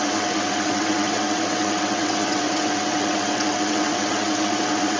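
Cooling fans of a running DEC PDP-11/04 chassis giving a steady whir with an even hum. A few faint clicks come from the console keypad keys being pressed.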